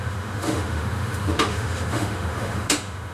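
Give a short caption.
Beef, carrot and potato chunks being stirred in a stainless steel pot.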